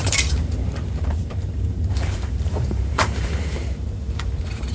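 A few sharp clicks and clinks from a spinning rod and reel being handled: a quick cluster about half a second in and a single sharp click about three seconds in, over a low steady hum.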